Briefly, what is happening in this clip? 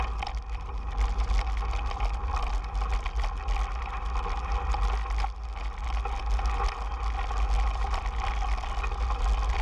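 Wind buffeting a bicycle-mounted camera's microphone while riding, with a steady rumble and tyre noise from rolling over the lot's surface.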